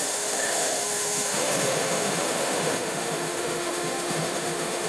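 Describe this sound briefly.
Electric mobile band sawmill's band saw blade cutting lengthwise through a log: a steady rasping hiss of the blade in the wood over the hum of the machine.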